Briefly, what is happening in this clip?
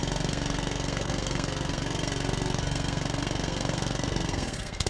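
Mountfield 414 lawnmower's four-stroke engine pull-started.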